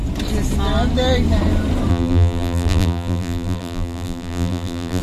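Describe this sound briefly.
Car engine and road noise heard from inside the cabin while driving, with small rattles and knocks from the car.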